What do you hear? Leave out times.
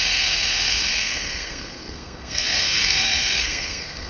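Corded electric drill boring through a white PVC cap, run in four spurts.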